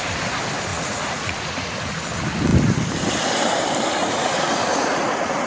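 Small sea waves breaking and washing over a pebble beach, with wind buffeting the microphone; a loud low gust hits the microphone about halfway through.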